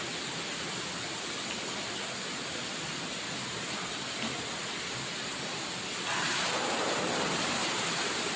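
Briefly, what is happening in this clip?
Steady background hiss with no distinct events.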